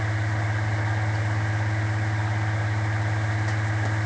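A steady low hum with a faint hiss behind it, unchanging, with no distinct knocks or clicks.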